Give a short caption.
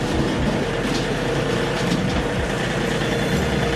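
John Deere 3320 compact tractor's three-cylinder diesel engine running steadily as the tractor drives and pushes snow with its front loader bucket.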